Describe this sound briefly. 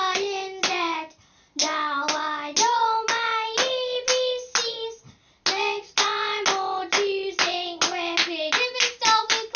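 A young girl singing a tune without clear words, in short phrases, with hand claps among them.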